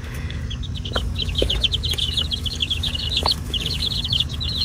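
A flock of young chicks peeping rapidly and without a break as they feed, with a few faint ticks among the peeps.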